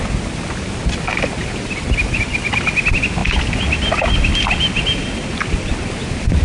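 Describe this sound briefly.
Birds calling from the waterside.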